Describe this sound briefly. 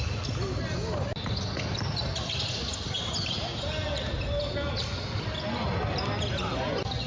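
Live basketball game sounds in a gym hall: a basketball bouncing on the hardwood court amid players' and spectators' voices, with the echo of a large hall.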